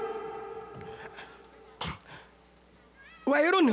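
A man's amplified voice pauses, its echo fading over the first second. There is a short click about two seconds in, then a single drawn-out spoken word near the end.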